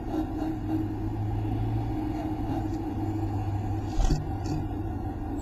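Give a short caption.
Carolina chickadee moving about inside a wooden nest box, rustling and scraping the moss nest material, with a few sharp knocks against the wood.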